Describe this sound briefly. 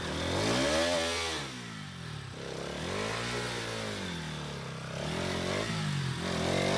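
Bajaj Pulsar NS200's single-cylinder engine revving up and down over and over as the motorcycle is pushed through deep clay mud, throttle given to keep traction.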